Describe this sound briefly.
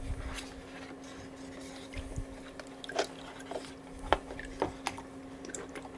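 A hand sloshing a photographic print around in a bucket of wash water, with small splashes and drips, during the wash between the black-and-white developer and the colour developer of an RA4 reversal print. A steady low hum runs underneath.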